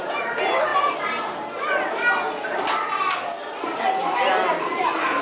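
Young children's voices in a busy play area: overlapping high-pitched babble, calls and chatter with no clear words. Two brief sharp clicks sound about half a second apart just after the midpoint.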